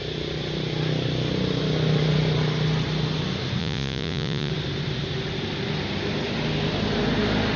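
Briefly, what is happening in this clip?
Low motor-vehicle engine noise over a steady outdoor hum.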